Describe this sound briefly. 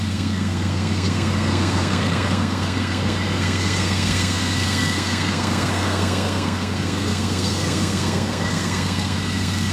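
Caterpillar Challenger 35 rubber-tracked tractor's diesel engine working under load as it pulls a cultivator through stubble.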